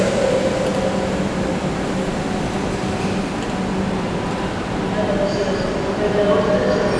Soundscapes > Urban
WAITING ROOM (LOBBY)
Recording the waiting zone of the train station, where there are some seats and some people waiting to take his holes trains.
DIALYSOUNDS, PEOPLE, PUBLICADRESS, TRAIN